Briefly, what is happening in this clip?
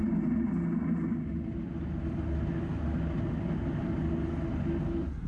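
Sailboat's inboard engine running low.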